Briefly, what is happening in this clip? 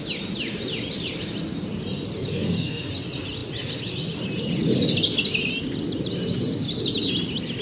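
Many small birds chirping and twittering continuously, in quick overlapping calls, over a low steady rumble of background noise.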